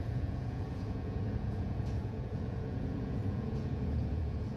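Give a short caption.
Mercedes-Benz Citaro bus heard from inside the saloon while driving.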